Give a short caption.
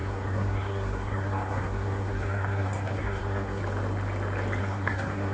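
Okra and tomato curry with ground coconut simmering in a kadai: faint, steady bubbling, with a steady low hum underneath.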